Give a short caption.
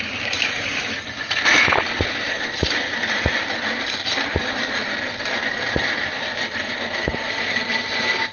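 Small battery-powered toy train motors running with a steady high whirring buzz, two plastic toy engines driving against each other on plastic track. After an abrupt cut the whirring goes on more quietly.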